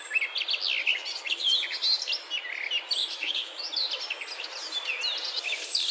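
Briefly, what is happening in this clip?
A chorus of songbirds, many overlapping chirps and trills.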